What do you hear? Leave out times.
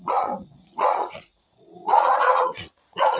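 A dog barking repeatedly at the person filming, in single barks and quick runs of two to four with short pauses between.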